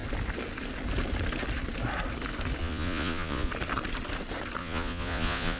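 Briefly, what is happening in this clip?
Mountain bike ridden down a rough trail: a steady rush of tyre noise over dirt and stones, with constant small clicks and rattles from the bike.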